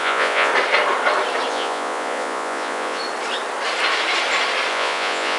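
Outdoor background of dense, crackly chatter that eases a little in the middle, with a couple of faint short high calls about two and a half seconds in.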